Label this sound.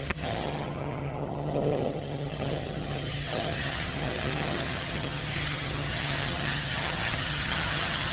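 pressure washer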